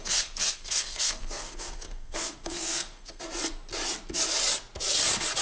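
Hand sanding block lightly sanding the varnish ground coat on a violin's back in quick, even back-and-forth strokes, cutting down bubbles and brush texture before the first colour coat.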